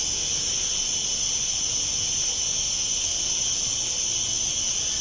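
Insects chirring in a steady, high-pitched drone.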